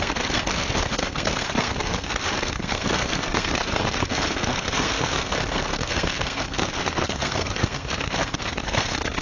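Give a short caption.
Wind buffeting the microphone of a camera on a motorcycle moving at road speed: a loud, steady rush with many short crackles, and the bike's engine and road noise running steadily underneath.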